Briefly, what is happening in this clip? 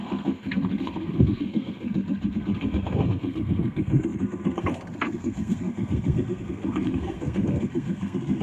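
Fishing boat's engine idling with a low, uneven rumble, and a few faint knocks on top.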